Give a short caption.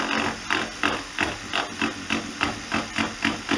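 Jeep Cherokee XJ's starter cranking the engine.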